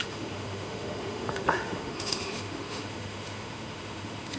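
Metal spoon clinking and scraping against a glass bowl a few times, one clink ringing briefly.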